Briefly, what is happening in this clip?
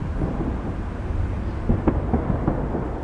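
Fireworks going off: dense crackling over a steady low rumble, with several sharp bangs of bursting shells.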